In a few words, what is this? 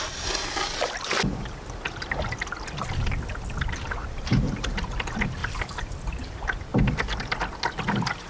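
canoe paddle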